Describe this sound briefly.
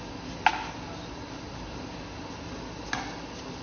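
Pickleball paddles hitting a plastic ball during a rally.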